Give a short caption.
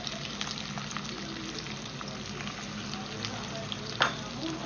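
Shredded roast pork sizzling and crackling in hot oil in a pot as handfuls of meat are dropped in.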